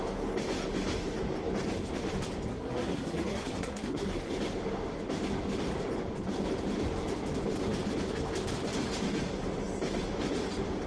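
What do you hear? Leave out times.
Passenger train wheels knocking over the rail joints as the train runs, heard from inside the carriage: a steady rumble broken by a continual run of sharp clickety-clack knocks.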